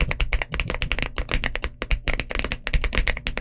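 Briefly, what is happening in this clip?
Rainy75 mechanical keyboard with KiiBOOM Topaz linear switches and ABS Cherry-profile keycaps, typed on quickly and steadily.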